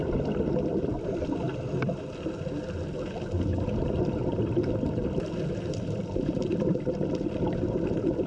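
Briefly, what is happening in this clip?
Muffled underwater ambience picked up through an underwater camera housing: a dense low rumbling wash with the bubbling gurgle of divers' exhaled regulator bubbles, swelling and easing with their breaths.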